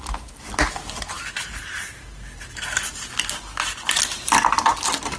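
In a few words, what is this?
plastic wrapper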